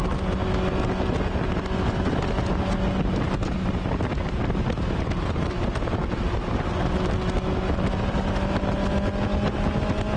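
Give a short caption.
Mazda MX-5's four-cylinder engine running hard on track, its note rising and falling with the revs. Heavy wind noise on the microphone from the open top runs over it.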